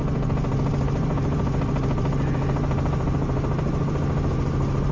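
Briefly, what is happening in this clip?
Helicopter in flight: the steady, unbroken drone of rotor and engine, with a strong low hum and a set of fixed higher tones.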